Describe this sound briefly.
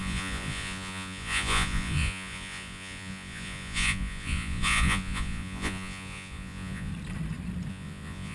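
Sea kayak moving through choppy water: steady lapping and sloshing around the hull, with several louder splashes.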